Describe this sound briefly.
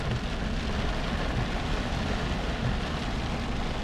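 Heavy rain falling on a car's roof and windows, heard from inside the cabin, with a steady low rumble from the moving car.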